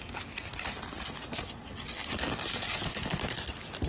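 A folded paper instruction leaflet being unfolded and handled: soft, scattered paper rustles and crinkles, with a low bump about four seconds in.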